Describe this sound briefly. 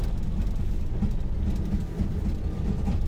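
Motorboat engine running with a steady low rumble, mixed with wind buffeting the microphone.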